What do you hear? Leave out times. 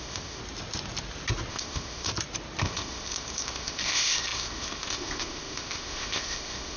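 Foam adhesive dimensionals being peeled from their sheet and pressed onto card, with paper and cardstock handled on a craft mat.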